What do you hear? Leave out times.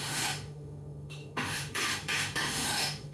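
Kitchen knife scraping and tapping on a wooden chopping board while chopped walnuts are gathered up.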